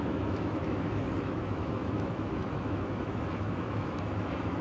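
Car driving on the open road, heard from inside the cabin: a steady hum of engine and tyres with a low drone.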